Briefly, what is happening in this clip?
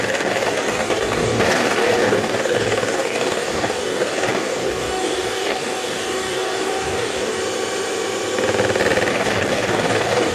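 Electric hand mixer running steadily, its twin beaters whisking egg whites in a bowl.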